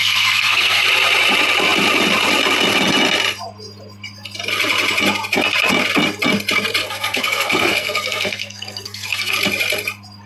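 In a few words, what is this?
woodworking machine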